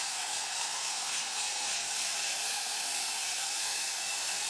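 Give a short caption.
Hair dryer running steadily on one setting: an even rush of blown air with a faint high whine, constant in level throughout.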